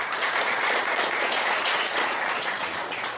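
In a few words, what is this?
applause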